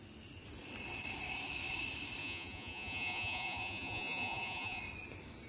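Pepsi Max Cherry fizzing hard in the can after a sugar-free Polo mint was dropped in: a steady, high hiss of carbonation. It starts about half a second in and fades out near the end.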